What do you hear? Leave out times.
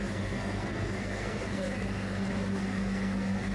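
Aquarium air pumps and filters running with a steady low hum, and a haze of bubbling noise from the air stones.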